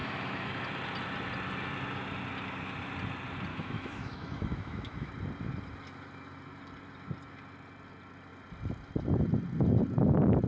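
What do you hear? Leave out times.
Zetor tractor's diesel engine running steadily as it pulls a seedbed harrow across tilled soil, growing louder as it passes close and fading as it moves away.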